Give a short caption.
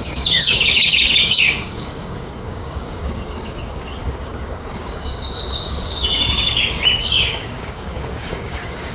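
A songbird singing two phrases of quick, repeated high notes.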